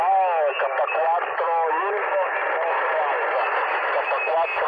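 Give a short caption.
Shortwave single-sideband voice from a Yaesu FT-817 receiver's speaker, thin and narrow-band, with several stations talking over one another and a steady whistle running under them. It is the crowded interference (QRM) on a busy band during a pileup.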